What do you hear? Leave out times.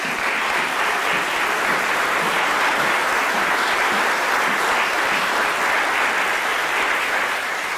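Audience applauding.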